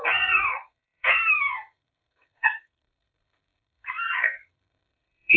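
Caged Alexandrine parakeets calling: about five short calls, each arching and then falling in pitch, with pauses between them. The loudest call comes near the end.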